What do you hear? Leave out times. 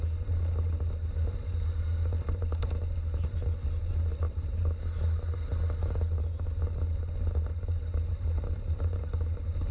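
Mountain bike rolling downhill over cobblestones, picked up through the handlebars: a heavy steady low rumble with constant clattering and rattling from the rough stones.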